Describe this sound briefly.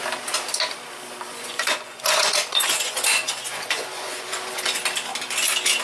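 Metal hand tools and engine parts clinking and clattering in irregular light clicks, with a few louder clanks, while crankshaft end play is checked with a feeler gauge.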